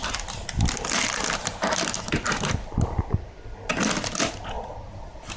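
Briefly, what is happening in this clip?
Cardboard box and plastic packing being handled and opened by hand: irregular rustling, crinkling and scraping in bursts.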